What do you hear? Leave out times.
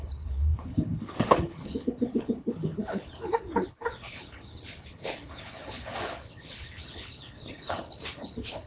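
Domestic turkeys calling, with runs of quick, repeated clucking notes and scattered short calls around a displaying tom.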